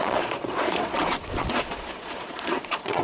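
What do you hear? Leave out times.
Rustling, scraping and clicking as the rear hatch of a pickup's camper shell is lifted and the tailgate is lowered.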